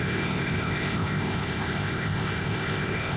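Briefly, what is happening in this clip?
Side-by-side UTV engine idling steadily, with a faint steady high-pitched tone over it.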